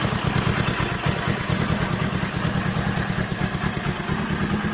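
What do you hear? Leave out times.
1972 Honda SL350's air-cooled parallel-twin engine idling steadily, fired by a crank-triggered transistor ignition that replaced the original cam-triggered points.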